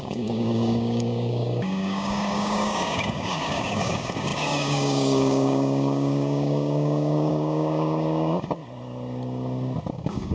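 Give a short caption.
Hillclimb race cars at full throttle, accelerating uphill through the gears: the engine note climbs and drops back at each upshift, over and over.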